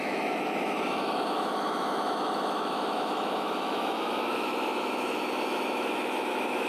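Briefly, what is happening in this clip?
Radio-controlled scale construction models running, a steady engine-like drone.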